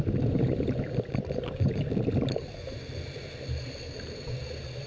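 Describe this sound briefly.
Scuba diver breathing through a regulator underwater: a hissing inhale.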